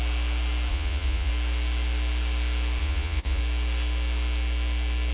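Steady low electrical hum in the recording, with no other sound. It is broken once by a brief click about three and a half seconds in.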